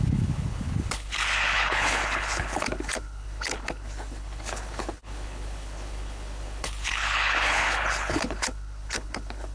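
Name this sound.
rifle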